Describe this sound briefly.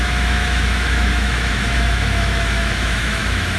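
Outdoor background noise.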